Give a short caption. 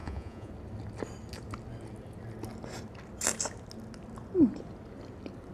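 A person eating roast chicken by hand, close to the microphone: biting and chewing, with many scattered small mouth clicks.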